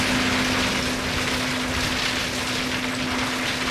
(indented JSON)
{
  "title": "wülfrath, abbaugelände fa rheinkalk, kieseltranspo - wülfrath, abbaugelände fa rheinkalk, kieseltransport",
  "date": "2008-06-24 22:38:00",
  "description": "früjahr 07 nachmittags kieseltransport auf transportband in europas grösstem kalkabbaugebiet - hier direkt - monoaufnahme\nproject: :resonanzen - neandereland soundmap nrw - sound in public spaces - in & outdoor nearfield recordings",
  "latitude": "51.30",
  "longitude": "7.01",
  "altitude": "168",
  "timezone": "Europe/Berlin"
}